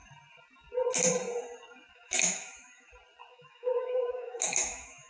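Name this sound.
computer mouse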